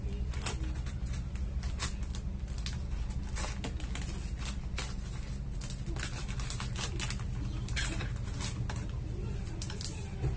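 Paper and plastic snack wrappers crinkling and rustling as hands arrange a snack bouquet, in frequent short, irregular crackles, over a faint low hum.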